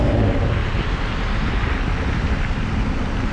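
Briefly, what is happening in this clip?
2023 Ford F-150's 3.5-litre EcoBoost V6 driving past.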